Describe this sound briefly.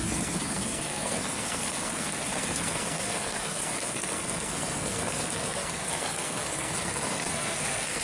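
Heavy rain pouring steadily onto trees, leaves and the ground, a dense continuous hiss that swells lower and fuller now and then.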